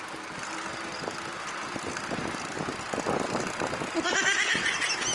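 Wind on the microphone and rolling noise of a bicycle ride. About four seconds in, a quick series of loud, high repeated calls lasts about a second.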